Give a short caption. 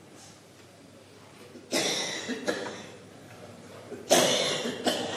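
A person coughing.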